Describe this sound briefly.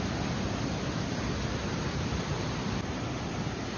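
Rushing water of a waterfall: a loud, steady roar of falling water.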